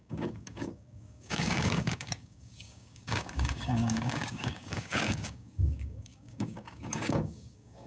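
Hands working on a truck valve housing at the bench: a cloth rubbing over the metal and parts knocking and clicking, in several short bursts with a sharp click near the end.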